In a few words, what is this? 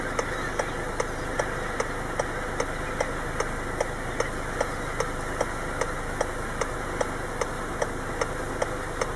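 ticking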